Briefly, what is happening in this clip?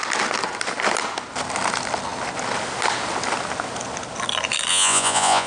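Plastic snack bag crinkling as it is handled and a hand reaches into it, with crisp crunching of chips being bitten and chewed.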